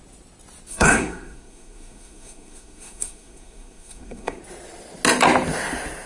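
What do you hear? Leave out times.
A knife cutting raw green mango pieces held in the hand. There are faint scraping and handling sounds, and four sharp clacks.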